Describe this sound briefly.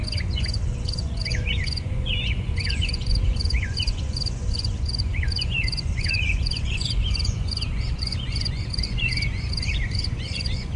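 Natural ambience of insects, crickets by their sound, trilling in rapid even pulses, with birds chirping in short rising and falling calls over a steady low rumble.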